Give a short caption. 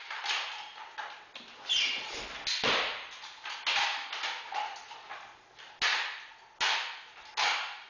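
Drill rifles with wooden stocks being handled through rifle-drill movements.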